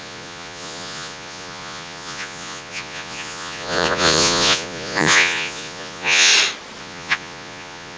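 Young gray tabby kitten purring close to the microphone, loudest about three and a half seconds in when its face comes right up to it. A few short, breathy bursts and a brief falling cry come near the middle.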